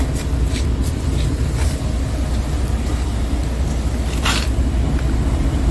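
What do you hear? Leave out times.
Scania P380 truck's diesel engine idling with a steady low rumble.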